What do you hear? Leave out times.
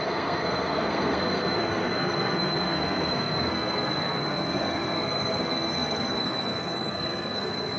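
An SBB double-deck S-Bahn train pulls into an underground station. There is a steady rumble with a high, steady wheel squeal, and a whine that falls in pitch as the train slows to a stop.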